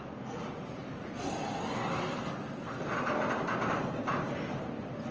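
CSX intermodal freight train's container cars rolling past close by: a steady rumble and clatter of wheels on rail. It grows louder and harsher around three to four seconds in.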